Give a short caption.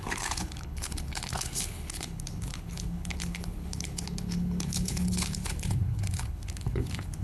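Foil trading-card booster pack crinkling as it is handled and cut open with scissors, a dense run of rapid crackles, with the cards slid out of it.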